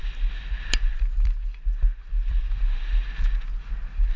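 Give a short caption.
Downhill mountain bike descending a rough dirt and rock trail, heard from a camera mounted on the bike: wind buffeting the microphone and tyres rumbling over the ground, with sharp clacks and rattles of chain and bike over bumps.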